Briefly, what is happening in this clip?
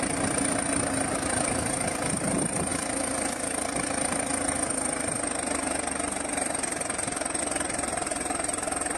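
Crawler bulldozer's diesel engine running steadily under load as the dozer pushes earth with its blade.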